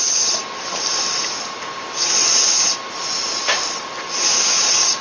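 A man's steady breathing close to the microphone: regular hissing breaths, louder and softer ones in turn, about a full breath every two and a half seconds.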